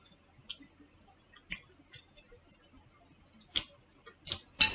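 Close-up eating sounds: scattered soft clicks and wet smacks of chewing and chopsticks, with a few louder ones in the last second and a half.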